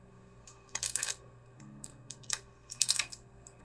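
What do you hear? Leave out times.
A plastic Blu-ray case being handled: a few sharp clicks and short crinkling rustles.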